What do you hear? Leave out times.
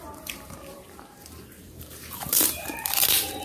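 Close-miked crunchy chewing: a person biting and chewing crisp food.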